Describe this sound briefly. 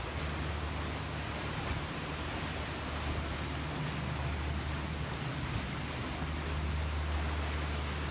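A river cruise boat's engine running steadily with a low drone, under the rushing of the churned-up wake water behind the stern.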